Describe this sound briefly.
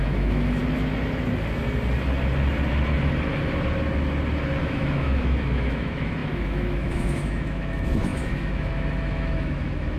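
Scania OmniCity single-deck bus (Scania CN230UB chassis) heard from inside the passenger saloon: the diesel engine pulls away and eases off several times in town traffic, its note rising and falling.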